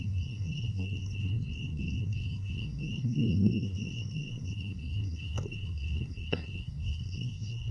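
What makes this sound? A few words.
cricket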